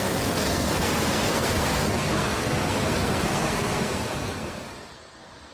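Rushing water of a stream cascading down beside a road bridge, a steady rush of water. About one and a half seconds in it cuts to a duller, quieter rush that fades out around four and a half seconds in, leaving only faint outdoor ambience.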